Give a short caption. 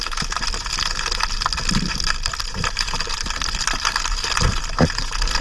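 Water gurgling and rushing steadily, with scattered sharp knocks and clicks.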